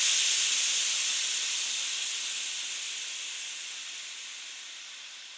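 Steam hissing, starting abruptly and fading steadily away.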